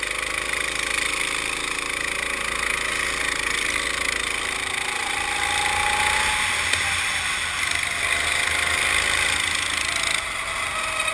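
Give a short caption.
Go-kart engine running at speed on the track, heard from on board the kart: its pitch climbs and falls with the throttle.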